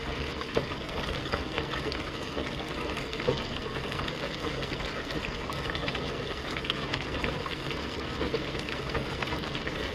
Dual contact microphone recording of a drainpipe during rain.
Lazdijų rajono savivaldybė, Alytaus apskritis, Lietuva, 5 June